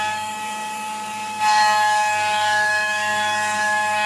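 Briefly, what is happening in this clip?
Woodworking power tools running with a steady whine of several held tones.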